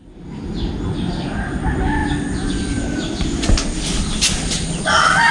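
After a brief silence, chickens can be heard over faint outdoor background noise. A rooster crows once, starting a little past four and a half seconds in.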